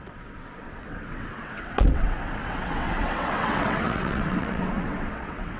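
A car door slams shut with a single heavy thud about one and a half seconds in. A rushing street noise then swells and fades over the next few seconds.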